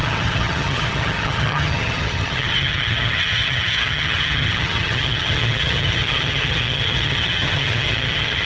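Wind rushing over the camera microphone of a paraglider pilot in flight, a steady hiss with low buffeting rumble. A brief click comes about one and a half seconds in, and a higher, brighter hiss joins about two and a half seconds in and fades near the end.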